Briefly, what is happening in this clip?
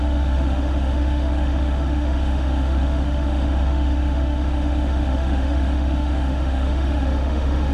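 Single-engine Cessna's piston engine and propeller running steadily in flight, a deep, even drone.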